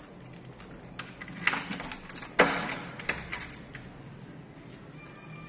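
A bunch of keys jangling and a key working in a door lock: a run of metallic clicks and rattles, the loudest click about two seconds in.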